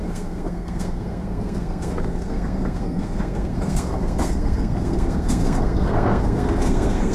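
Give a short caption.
Cabin noise of a SOR EBN 9.5 electric bus moving off and gathering speed: a rumble of tyres and running gear that grows steadily louder, with scattered clicks and rattles from the interior fittings.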